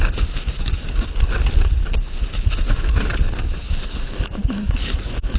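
Handling noise from a body-worn camera: jacket fabric rubbing and knocking against the microphone as the wearer moves, a dense irregular scuffing with a heavy low rumble.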